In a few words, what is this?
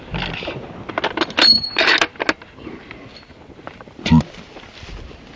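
rifle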